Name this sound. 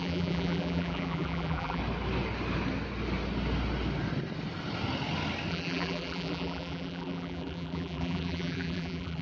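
road traffic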